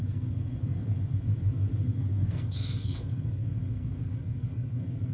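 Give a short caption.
AKN VTA diesel railcar running, heard from the cab: a steady low rumble of engine and track.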